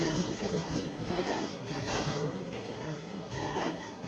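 R46 subway train running into the station along the platform, the wheels clattering over the rail joints with irregular clicks, the noise loud and gradually easing.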